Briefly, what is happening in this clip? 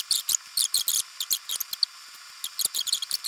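Close-miked wet chewing and lip-smacking while eating a mouthful of peas and potato: irregular flurries of short squelchy clicks and smacks. The sound is thin, with no low end.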